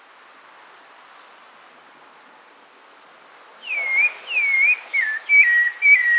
Sound effects > Animals
BIRD SINGS / PAJARO CANTANDO
PAJARO CANTANDO. GRABADO UNA TARDE DE VERANO EN ARGUELLO, CORDOBA, ARGENTINA. SE USO UN MKH416 Y ROLAND R26 -------------------------------------------------------------------------------------------------------------------------- SINGING BIRD. RECORDED ONE SUMMER AFTERNOON IN ARGUELLO, CORDOBA, ARGENTINA. USING AN MKH416 AND ROLAND R26